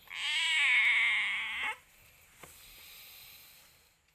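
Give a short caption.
Domestic cat in labour yowling.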